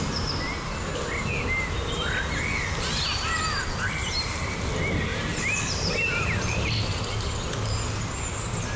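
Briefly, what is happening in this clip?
Songbirds singing: many short, quick chirps and whistles, scattered throughout, over a steady low background noise.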